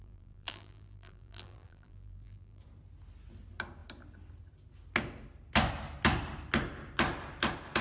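Steel hammer blows on the steel die parts of a puffed-snack food extruder, driving a steel rod seated in the die sleeve. A few light metal clinks, then seven sharp ringing strikes about two a second that stop abruptly.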